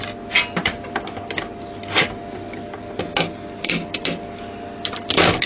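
Pliers cracking plastic connector housings and brass pins off a washing machine motor-drive circuit board: irregular sharp clicks and snaps, with a quick burst of them near the end.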